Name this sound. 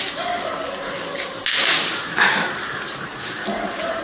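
crow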